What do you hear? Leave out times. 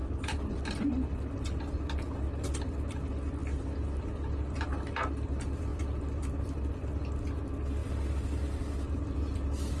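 Beef and octopus in sauce simmering on a hot grill pan: a steady wet bubbling with many small pops over a low hum, mixed with close chewing and chopstick taps.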